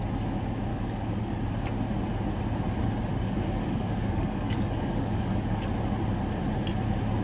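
Steady low hum of a car idling, heard from inside the cabin, with a few faint clicks now and then.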